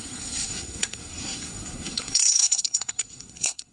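Metal clicks from an M32A1 40mm revolver grenade launcher's cylinder and frame being worked during reloading. A few separate clicks come first, then a brief ringing metallic rattle about two and a half seconds in, a quick run of clicks, and one sharp click near the end before the sound drops away suddenly.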